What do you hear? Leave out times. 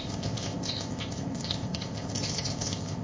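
Hot cooking oil sizzling in a wok with leftover bits of fried batter, a steady scatter of small crackles and pops.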